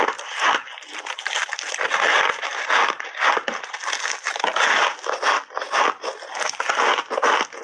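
Crunching of a powder-coated qian ice block being bitten and chewed, heard close up on a clip-on microphone: a big bite right at the start, then a dense, continuous run of crackling crunches as the ice is ground between the teeth.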